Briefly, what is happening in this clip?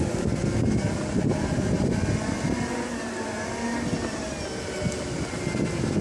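Segway personal transporters running along a brick path, their electric drives giving a faint whine that shifts slightly in pitch with speed, under irregular gusts of wind rumbling on the microphone.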